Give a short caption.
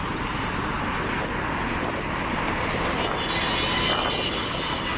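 A fixed-wing aircraft's engines heard overhead as a steady drone that grows gradually louder.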